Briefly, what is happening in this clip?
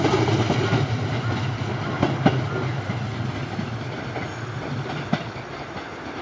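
JR Kyushu 811 series electric train pulling away and running past.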